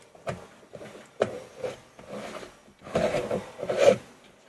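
Plastic poultry waterer being assembled by hand: a plastic base knocked and twisted onto a filled plastic jar. Sharp clicks come about a half and one and a half seconds in, then a louder stretch of rubbing and knocking about three seconds in.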